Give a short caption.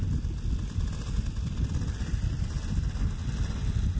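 Wind buffeting the microphone.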